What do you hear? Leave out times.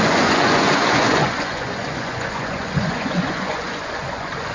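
Small sea waves washing in over rocks and a pebble beach.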